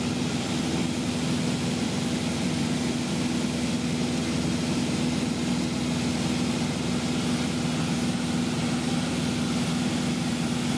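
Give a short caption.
Light aircraft's engine and propeller droning steadily in cruising flight, heard from inside the cabin with a constant rush of airflow.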